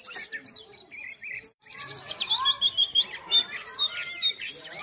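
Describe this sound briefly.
Oriental magpie-robin singing continuously.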